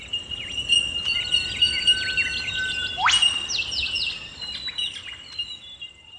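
Birds chirping and calling over a steady high insect drone, with one quick rising sweep about halfway through. The sound fades out near the end.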